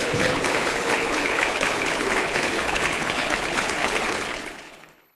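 Audience applauding with dense, steady clapping, which fades away to silence near the end.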